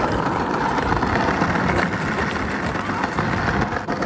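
Skateboard wheels rolling over stone paving tiles, a steady rumble with a few sharp clacks from the board.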